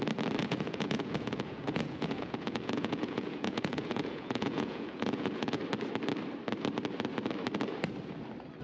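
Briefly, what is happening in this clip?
Fireworks display.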